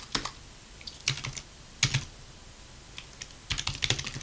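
Computer keyboard being typed on, its keys clicking in short irregular clusters as a terminal command is entered.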